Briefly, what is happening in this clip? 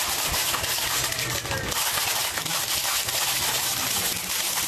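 Plastic bag crinkling and rolls of packing tape knocking and scraping on a tile floor as a puppy bites and shoves them, with many short clicks over a steady hiss-like background noise.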